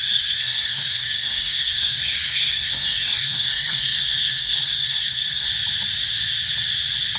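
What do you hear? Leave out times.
Steady, high-pitched drone of insects calling in chorus, over a low rumble, with a couple of faint short calls.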